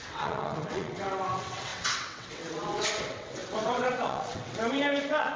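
About four short shouted commands from men of an armed tactical team, echoing in a large bare concrete room, with footsteps and scuffs on the hard floor between them.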